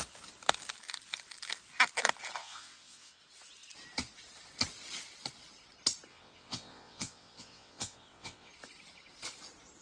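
Dry leaf litter and plant stalks crackling, rustling and snapping in irregular sharp clicks as bamboo shoots are picked by hand from the forest floor.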